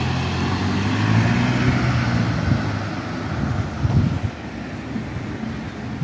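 City road traffic: a motor vehicle passing close by, its engine hum swelling and then fading about halfway through. A few low thumps of wind on the microphone follow.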